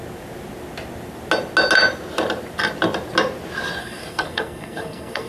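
Metal parts of a 2015 Ducati Scrambler's upside-down front fork clinking and tapping as a sleeve is slid back onto the fork tube. There is a sharp clink right at the start, then a cluster of light clinks and taps about one and a half to three and a half seconds in, a few of them ringing briefly, and scattered taps after.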